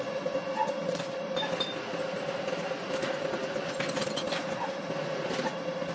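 Industrial metalworking machinery running steadily: a constant hum over an even mechanical noise, with a few light metallic clicks.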